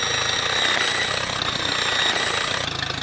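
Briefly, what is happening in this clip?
Mercury 60 outboard motor idling steadily out of the water, cooled by a garden hose on a flushing attachment.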